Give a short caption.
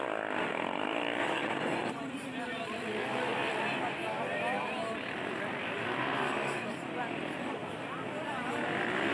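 Engines of several racing ride-on lawnmowers revving up and down as they pass, with pitch rising and falling.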